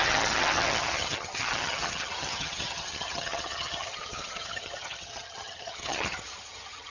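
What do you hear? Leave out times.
Water sloshing and splashing in a bucket as an inflated bicycle inner tube is pushed into it to check a fresh patch for leaks.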